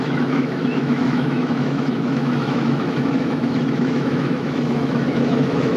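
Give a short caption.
A steady low motor-like drone with several fixed pitches, under an even hiss; it holds unchanged throughout.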